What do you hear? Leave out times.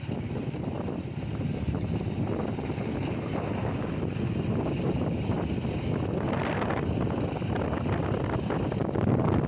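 Motorcycle riding along a road, its engine running steadily with wind buffeting the microphone.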